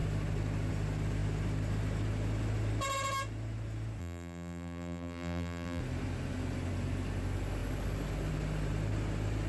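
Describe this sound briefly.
Vehicle engine running steadily, heard from inside the cabin while driving.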